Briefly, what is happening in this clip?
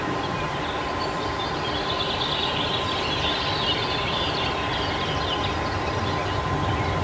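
Small birds twittering over faint outdoor ambience.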